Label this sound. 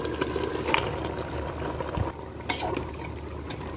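stirring pot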